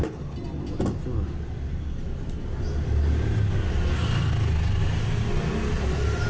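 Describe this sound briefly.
A steady low rumble, with a few sharp clicks from pliers and wires being handled at a wall outlet box.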